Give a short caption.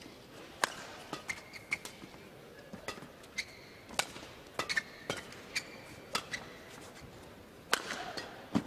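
Badminton in play: sharp racket hits on the shuttlecock and short squeaks of shoes on the court mat, over steady arena crowd noise.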